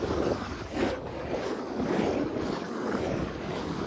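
Wind buffeting the microphone on a fast ride down a snow tube slide: a steady rushing noise that surges about a second in.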